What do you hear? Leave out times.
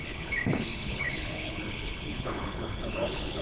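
Wild birds and insects calling together.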